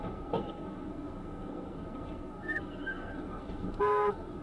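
Steady engine and road hum inside a car's cabin, with a knock about half a second in. Near the end comes a short car-horn blast of about a third of a second, the loudest sound.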